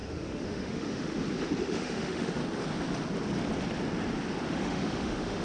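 Sea surf washing and breaking over a rocky shoreline, a steady rushing of water, with wind buffeting the microphone.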